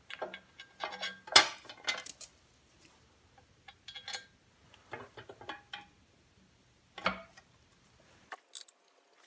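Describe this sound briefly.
Small screws and a screwdriver clicking and clinking against a metal chain guard as it is screwed onto a milling machine's table feed housing: scattered light clicks, a few sharper ones.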